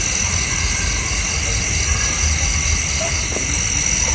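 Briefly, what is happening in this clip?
Outdoor ambience of insects trilling steadily at a high pitch over a constant low rumble.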